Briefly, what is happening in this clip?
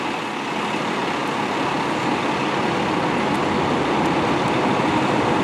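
Steady hum of idling vehicle engines and street traffic, with a faint steady tone running through it.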